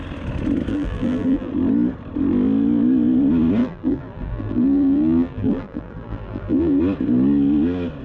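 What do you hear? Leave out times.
Enduro dirt bike engine revving up and dropping back in short bursts, one after another, as the throttle is opened and shut, with a few sharp knocks in between.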